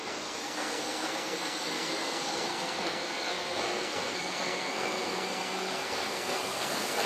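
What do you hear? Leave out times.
Seibu 10000 series 'New Red Arrow' limited express train pulling out of a station and picking up speed. Steady rolling noise carries a motor whine that rises slowly in pitch, with a few sharp clicks of wheels over rail joints.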